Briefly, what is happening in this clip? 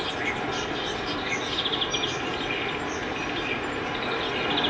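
Small birds chirping and trilling again and again over steady background noise.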